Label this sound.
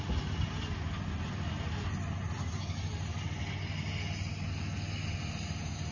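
tractor engine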